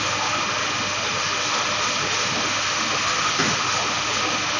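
Aquarium filter and aeration running: a steady hiss of moving water and bubbles with a faint constant whine.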